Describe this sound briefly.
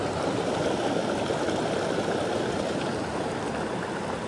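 Mountain stream running over rocks, a steady rush of water.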